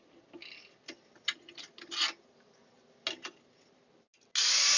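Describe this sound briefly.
Angle grinder with an abrasive disc grinding a steel bayonet blade, running steadily with a constant whine.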